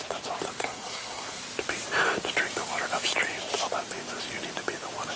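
Men speaking in whispers and low voices, too quiet to make out words, with a sharp click about two and a half seconds in.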